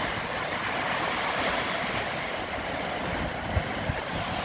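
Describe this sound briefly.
Sea waves breaking and washing up a sandy beach.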